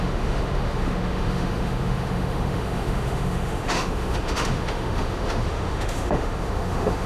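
Steady low mechanical hum with a few sharp knocks and taps from dock work, the loudest about six and a half seconds in.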